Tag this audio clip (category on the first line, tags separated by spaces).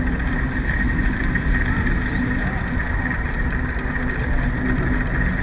Soundscapes > Nature
data-to-sound modified-soundscape nature phenological-recording weather-data